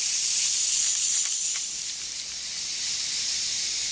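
ASMR hand sounds close to a handheld stereo recorder's microphones: a steady high hiss with a few faint soft clicks about a second in.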